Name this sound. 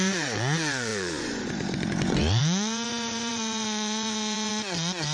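chainsaw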